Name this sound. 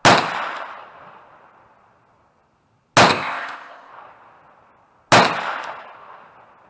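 rifle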